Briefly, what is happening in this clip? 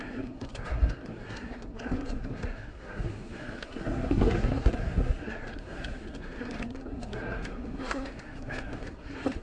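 Mountain bike's rear freehub buzzing with a fast ratchet as the rider coasts down a dirt singletrack, mixed with short rattles and knocks from the chain and the bike over the rough trail, and a low wind rumble on the microphone.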